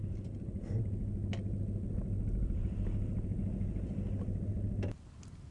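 A motor engine running steadily with a low, even hum, cutting off abruptly about five seconds in.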